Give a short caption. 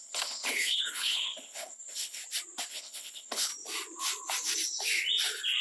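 Steady high insect buzzing with a few short high chirps over it, and many small dry scrapes and clicks of bare hands scooping and pressing loose soil.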